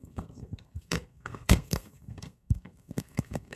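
Handling noise: an irregular run of clicks, knocks and light rustling as a hand-held camera is moved, with a few sharper knocks, the loudest about one and a half seconds in and near the end.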